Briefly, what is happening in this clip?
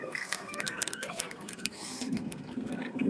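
Thin plastic bottle strips crinkling and clicking as they are handled, bent and tied with thread, with faint pitched calls in the background.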